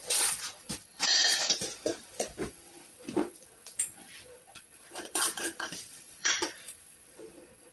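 Scattered rustles and clicks of kitchen handling: a plastic slow-cooker liner being pressed and smoothed into the crock, then a small spice jar picked up and handled with its lid off. The loudest rustle comes about a second in.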